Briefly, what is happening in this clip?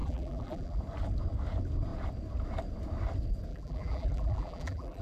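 Wind buffeting the microphone with a low, uneven rumble, with scattered light ticks.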